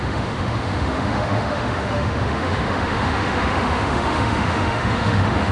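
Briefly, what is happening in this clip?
City street traffic: a steady rumble of road vehicles.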